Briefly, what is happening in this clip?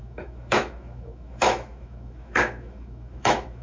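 A person keeping a slow, steady beat with their hands.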